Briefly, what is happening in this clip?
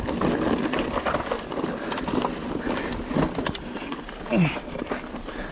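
Pivot Trail 429 mountain bike rolling over rocky dirt singletrack: continuous tyre noise and wind with frequent knocks and rattles as the bike hits rocks.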